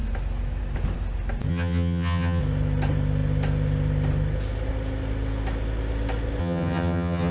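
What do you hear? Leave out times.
Truck engine running steadily while a self-unloading trailer's moving floor pushes a load of sawdust out of its rear, with scattered clanks and knocks.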